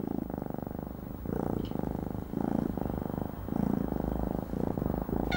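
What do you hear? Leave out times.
Kittens meowing: about six short, high-pitched meows spread out.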